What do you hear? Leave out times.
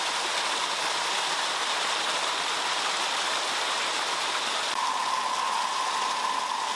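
Water gushing from a pipe outlet into a concrete holding tank, a loud, steady rush.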